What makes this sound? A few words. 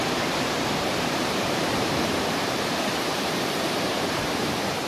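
ocean waves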